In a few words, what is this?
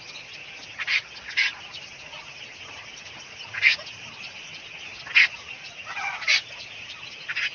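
quail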